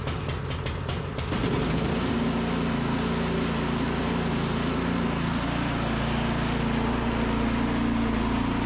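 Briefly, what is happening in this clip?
Craftsman 24-inch snow blower's 208 cc single-cylinder engine starting: a fast chatter of turning over.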